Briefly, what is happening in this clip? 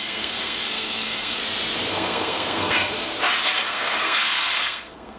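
Handheld plasma cutter cutting holes in a steel plate.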